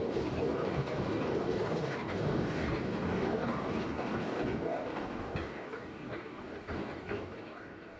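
Empty coal hopper cars rolling by, their steel wheels clicking over the rail joints with a steady rumble. The sound fades as the last car passes and the train moves away near the end.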